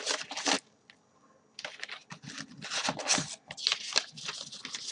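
Crumpled newspaper packing rustling and crinkling as hands dig through it in a cardboard box, then loose paper sheets being handled, with a short lull about a second in.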